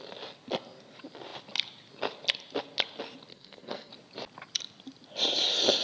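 Close-miked chewing of raw carrot: a string of sharp crunches. Near the end comes a loud slurp of instant noodles, lasting about half a second.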